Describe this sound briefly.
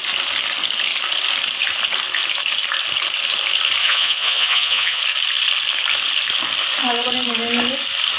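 Hot mustard oil sizzling, starting suddenly as sliced onions go into it in a kadai, and frying steadily. A spatula stirs them, with small scraping clicks against the pan.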